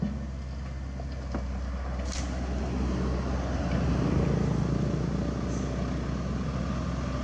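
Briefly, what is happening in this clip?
CAT 305.5E2 mini excavator's diesel engine running steadily as it digs and swings loads of soil.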